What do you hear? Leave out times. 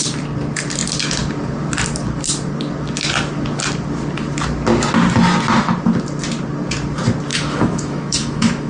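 Fingers picking and prying at an opened smartphone's glued-in battery after its adhesive pull tab has snapped.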